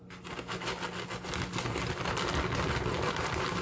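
A plastic shredded-cheese bag crinkling as it is handled and shaken out over a pot, starting about a third of a second in and going on as a dense, crackly rustle.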